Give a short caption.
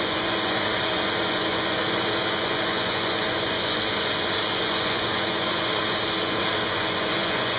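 Vacuum cleaner running steadily, a constant motor hum with a whine in it, its nozzle held to a cat's head and fur.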